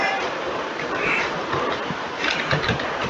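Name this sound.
keyboard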